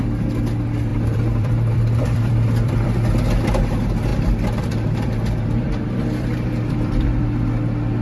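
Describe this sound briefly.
Car crusher's engine and hydraulics running steadily under load as the lid presses a stack of junk cars flat.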